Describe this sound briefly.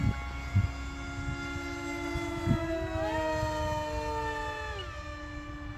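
High whine of electric radio-controlled model jets flying overhead, made of several steady tones.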